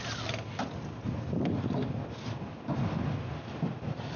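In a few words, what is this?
electric fillet knife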